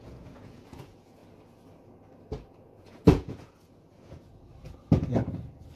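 A few knocks from objects being handled and set down: a light knock about two seconds in, a sharp loud one a second later, and another near the end, with a short "yeah" right after it.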